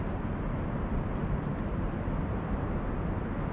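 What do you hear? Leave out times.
Steady wind rumble on an action camera's microphone, a loud, even low noise without break, with a few faint ticks on top.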